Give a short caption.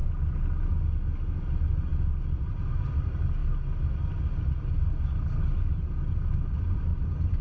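Cessna 172's piston engine and propeller running steadily at low power for the landing, heard from inside the cabin as a loud, even drone.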